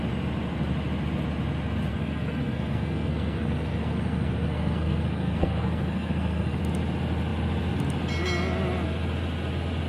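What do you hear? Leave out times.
Inside the cabin of a moving passenger bus: its diesel engine drones steadily under road and tyre noise while the bus cruises.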